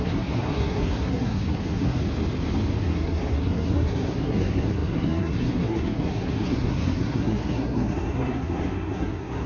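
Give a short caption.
Freight cars of a CSX train rolling past close by: the steady noise of steel wheels running on the rails.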